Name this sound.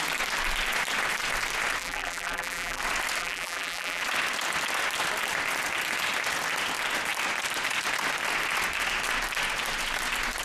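audience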